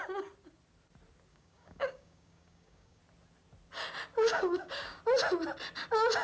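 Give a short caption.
A woman sobbing in grief: breathy gasps and wavering, crying sobs in two bouts.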